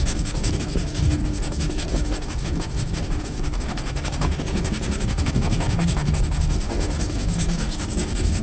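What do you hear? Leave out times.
Pencil scratching on paper in many short, quick strokes, drawing and shading the lines of a sketch.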